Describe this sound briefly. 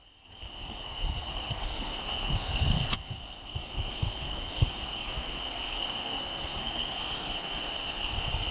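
Chorus of many frogs calling together in a spring marsh, a steady high-pitched shrill of overlapping calls. Wind buffets the microphone with low rumbles.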